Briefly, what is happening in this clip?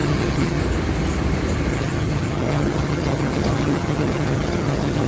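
Combine harvester at work cutting rice: the engine, reel, header auger and threshing machinery make a loud, steady din.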